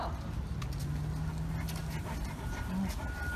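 A Great Dane gives one short, high whine that rises and falls, right at the start. After it come a steady low hum with a few light clicks, and a thin steady tone from about two and a half seconds in.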